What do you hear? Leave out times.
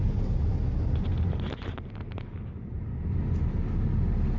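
Car running up a winding mountain road, heard from inside the cabin: a steady, loud engine and road rumble.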